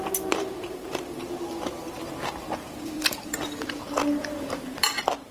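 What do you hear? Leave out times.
Metal spoon and fork clinking and scraping against a ceramic plate in scattered, irregular clicks.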